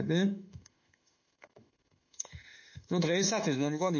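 A man speaking, with a pause of about two seconds in the middle in which a few faint, sharp clicks are heard.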